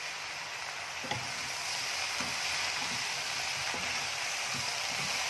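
Mixed vegetables stir-frying in a kadhai with a steady sizzle. Irregular stirring scrapes and knocks in the pan start about a second in.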